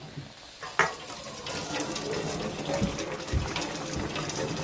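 Hot onion water being poured from a pot into a stainless steel colander, splashing and draining steadily through its holes, after a single knock about a second in.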